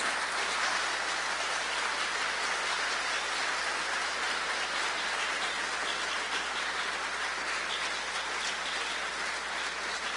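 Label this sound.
audience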